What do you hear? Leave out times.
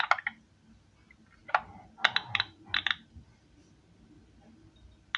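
Irregular runs of computer-keyboard typing heard over a phone line through a speakerphone, the keystrokes coming in short clusters with pauses between.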